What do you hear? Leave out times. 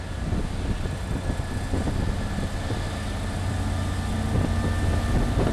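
British Rail Class 66 diesel locomotive, its EMD two-stroke V12 engine working hard as it pulls away with a train of tank wagons, a whine rising slowly in pitch as it gathers speed. The sound grows steadily louder as the locomotive passes close by.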